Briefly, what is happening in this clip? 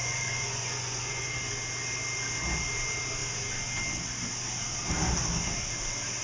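Steady rushing hum of an insulation blowing machine pushing loose-fill insulation through a flexible hose.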